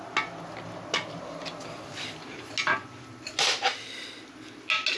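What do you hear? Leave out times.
Metal hand tools clinking and knocking against metal: about fifteen irregular sharp metallic clinks, a few much louder than the rest, over a low steady background hum.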